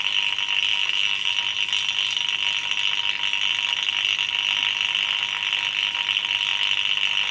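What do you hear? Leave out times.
High-voltage AC plasma arc between two tin electrodes at the water's surface, crackling steadily as it makes colloidal tin.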